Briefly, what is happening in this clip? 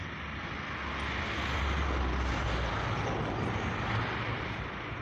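Construction-site din heard from a distance.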